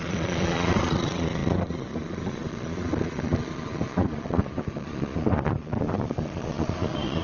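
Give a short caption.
A motor vehicle travelling along a road, its engine running under steady road and wind noise, with a few knocks.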